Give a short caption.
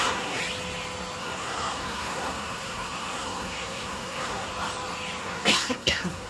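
Vacuum cleaner with an upholstery nozzle running steadily, with a constant whine over the rush of air.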